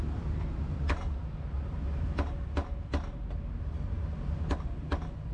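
Heavy meat cleaver chopping braised pork offal on a thick round wooden chopping block: about six sharp knocks, spaced irregularly, some in quick pairs. A steady low rumble of street traffic runs underneath.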